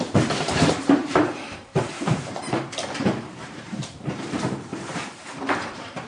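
Cardboard shoebox bumping and scraping on a wooden floor as a Labrador puppy noses into it and carries it, with irregular knocks.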